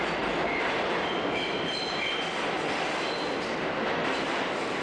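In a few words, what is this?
subway train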